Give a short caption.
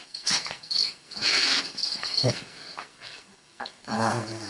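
Three dogs play-fighting.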